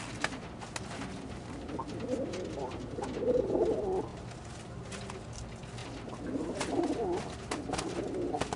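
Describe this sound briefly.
Old German Owl pigeons cooing in several low, warbling bouts, the display calls of males fighting over females, with scattered sharp clicks between.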